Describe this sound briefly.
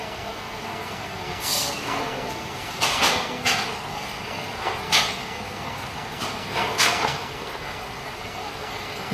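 Factory floor noise.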